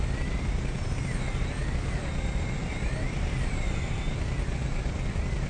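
Blade Nano micro RC helicopter's electric motor and rotors whining, the pitch rising and falling again and again as it manoeuvres, over a steady low rumble.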